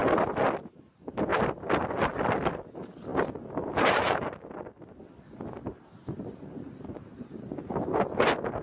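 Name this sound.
wind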